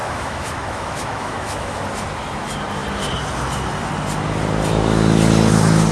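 Road traffic running steadily, with a large vehicle's engine growing louder through the second half and passing at its loudest near the end.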